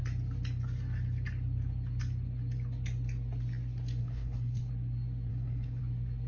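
Soft, irregular mouth clicks of someone chewing a gummy vitamin, a few to a second, over a steady low hum.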